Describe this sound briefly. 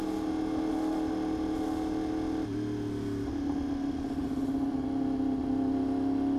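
Yamaha R1 sport bike's inline-four engine running at a steady cruise.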